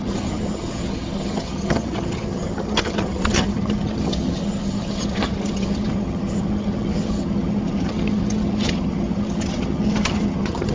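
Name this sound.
spray paint can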